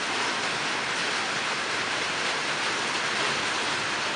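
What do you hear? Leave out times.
Light rain falling steadily, a continuous even hiss.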